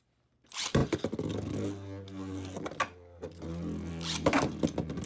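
Beyblade Burst spinning tops ripped from their launchers into a plastic stadium about half a second in, then spinning with a steady whirring hum. A few sharp clacks come as they strike each other and the stadium wall.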